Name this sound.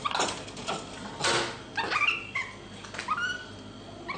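monkey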